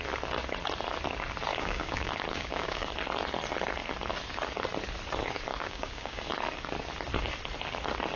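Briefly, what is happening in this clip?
Light rain falling on an umbrella overhead: a dense, irregular patter of small drop ticks.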